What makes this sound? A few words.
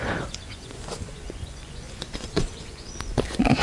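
breathing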